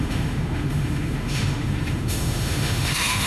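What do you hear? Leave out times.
Soft PVC anti-collision strips clattering and rustling against each other as a hand sorts through a boxful.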